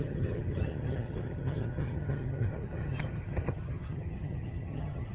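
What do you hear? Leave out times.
Freight train of covered hopper cars rolling past: a steady, loud rumble of steel wheels on the rails.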